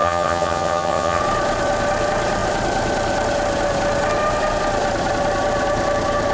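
A Caterpillar 425 hp truck diesel engine running steadily at idle while it warms up after a cold start, heard up close at the open engine bay. A steady whine sits over the engine's rumble.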